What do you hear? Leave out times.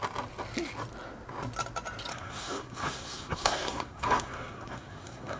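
Knife and fork clicking and scraping while cutting into a roasted pork hock.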